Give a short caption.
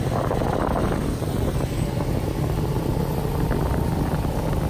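Car running steadily with a low road rumble.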